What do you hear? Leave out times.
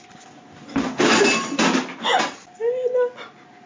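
Commotion.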